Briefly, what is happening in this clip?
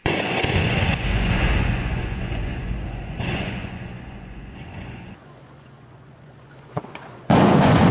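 Explosive demolition charges cutting a steel truss bridge span.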